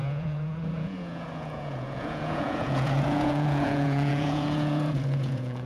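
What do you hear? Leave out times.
Rally cars at full throttle on a gravel stage. An engine holds a high, steady note, drops away.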